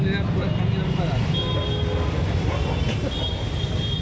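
Busy street-market din: voices of people close by over a steady low rumble of traffic, with high steady tones sounding about halfway in and again near the end.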